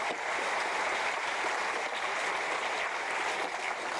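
Audience applauding steadily at the close of a talk.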